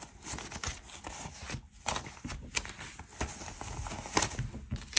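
Paper banknotes rustling as a stack of bills is counted and flicked through by hand, with scattered sharp snaps of notes.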